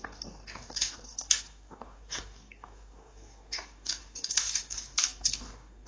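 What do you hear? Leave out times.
Budgerigar cracking and husking seeds at its seed dish with its beak: irregular quick clicks and crackles.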